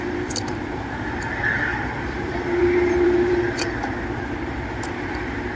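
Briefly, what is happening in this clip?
Steady low background rumble with a few short, sharp clicks scattered through it.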